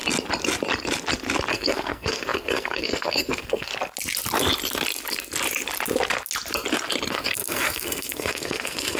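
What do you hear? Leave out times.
A person chewing and biting spicy braised pig's feet (bul-jokbal), close-miked, as a dense run of small clicks and smacks.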